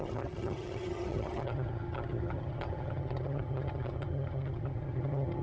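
A steady, loud low machine drone with scattered clicks and knocks over it; the sound changes abruptly about one and a half seconds in, as at a cut.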